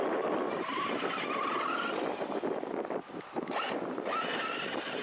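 Redcat Rampage XBE large-scale electric RC buggy sliding and spinning on dirt: tyres scrabbling and throwing dirt, with the electric motor's whine rising in pitch in short bursts as it is throttled, and a sharp burst about four seconds in.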